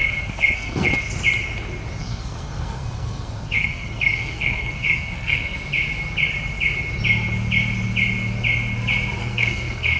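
A bird calling a short note over and over, each note dropping a little in pitch, about two a second: a run of five, a pause of about two seconds, then a longer steady series.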